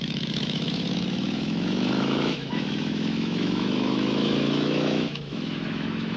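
Motorcycle engine accelerating through the gears. The pitch climbs, drops at an upshift about two and a half seconds in, climbs again, and drops at another shift about three seconds later.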